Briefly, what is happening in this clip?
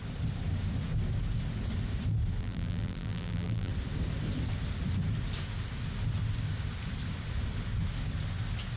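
Thunderstorm.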